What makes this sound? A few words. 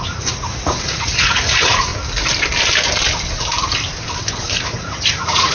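footsteps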